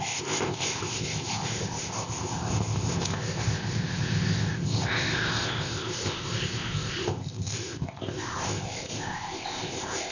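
Continuous rubbing and scratching sounds over a steady low hum, with one sharp click about three seconds in.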